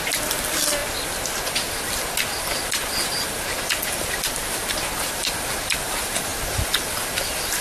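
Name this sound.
eating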